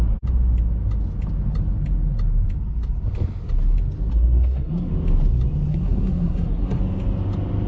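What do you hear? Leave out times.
Inside the cabin of a BMW X3 F25 2.0d, a four-cylinder turbodiesel with an automatic gearbox, under way: a steady low engine drone with road noise.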